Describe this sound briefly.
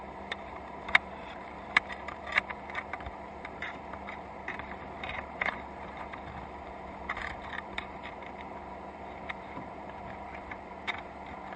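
Underwater sound from a camera on a crab trap.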